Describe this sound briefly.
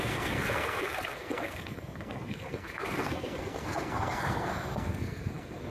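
Small sea waves washing in and out over a pebble shore, swelling and fading a few times, with wind on the microphone and water splashing as a person wades in and swims.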